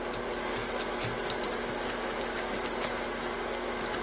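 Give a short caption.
A steady electrical hum, with scattered faint soft ticks and dabs as a silicone pastry brush glazes the tops of freshly baked buns in a metal loaf pan.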